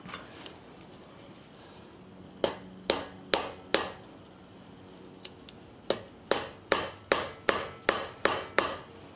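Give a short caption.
Ball-peen hammer tapping the axle pivot pins of a Victorinox 111 mm pocket knife laid on a steel anvil, setting the pins home.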